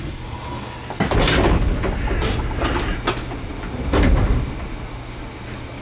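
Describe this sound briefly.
Three heavy thuds.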